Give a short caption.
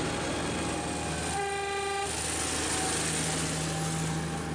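A procession of tractors driving past with their diesel engines running steadily.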